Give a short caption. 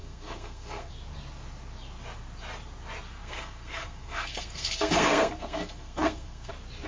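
Scattered short scratching and rubbing strokes from a marker being drawn across a plastic fan trim ring while it is measured with a tape measure and handled on a table.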